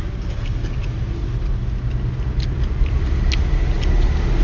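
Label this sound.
spoon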